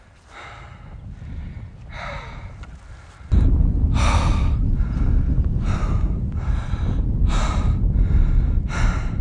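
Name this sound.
breathing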